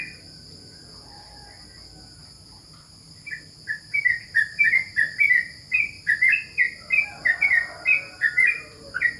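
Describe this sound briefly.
Caged yellow-vented bulbul (trucukan) singing long runs of quick, short chattering notes.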